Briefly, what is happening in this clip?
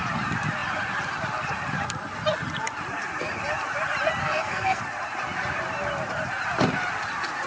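A large flock of wild geese and swans honking, many overlapping calls merging into one continuous chorus.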